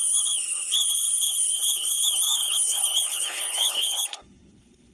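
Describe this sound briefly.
Cordless Dremel Stylus rotary tool running at high speed as its bit grinds holes into an ash goblet stem.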